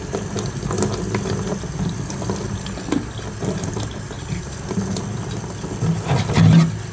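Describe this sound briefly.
Steady sound of running water with scattered sharp clicks and knocks from kitchen scissors snipping raw prawns and from handling them in a plastic tub.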